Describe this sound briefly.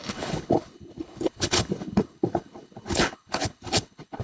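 Kitchen knife chopping raw potato and carrot on a wooden cutting board: irregular sharp taps of the blade going through the vegetables and striking the board.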